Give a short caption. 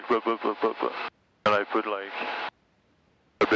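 Voices coming over the aircraft's VHF radio into the headsets in clipped transmissions that cut in and out abruptly.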